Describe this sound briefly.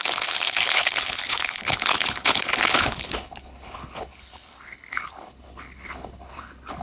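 Thin clear plastic wrapper crinkling and tearing as it is peeled off bead-filled squishy toys.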